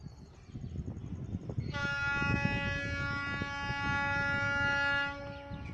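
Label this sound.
train horn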